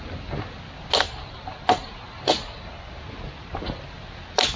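Axe chopping side branches off a fallen dead tree: four sharp chops, three in quick succession from about a second in and one near the end, with a couple of fainter knocks between.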